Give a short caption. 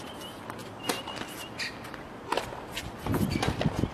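Tennis ball struck by rackets and bouncing on court.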